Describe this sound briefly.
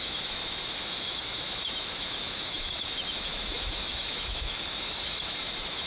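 Steady high trilling of night insects.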